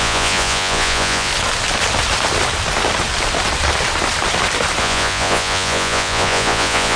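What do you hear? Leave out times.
Steady rain falling on a tent: an even, unbroken hiss made of many small drop impacts.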